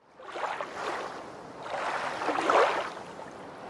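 Lake water lapping and washing in swells that rise and fall, loudest about two and a half seconds in.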